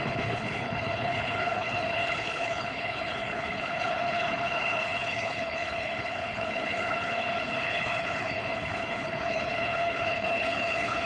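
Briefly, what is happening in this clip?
Double-stack intermodal freight train's well cars rolling steadily past, the rumble of the wheels on the rails under a continuous high ringing tone that drifts slightly lower in pitch.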